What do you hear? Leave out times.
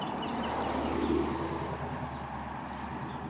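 Outdoor ambience: small birds chirping.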